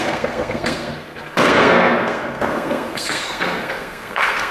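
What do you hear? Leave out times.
Footsteps on a littered hard floor, crunching and scuffing over plaster debris, with scattered knocks and thuds.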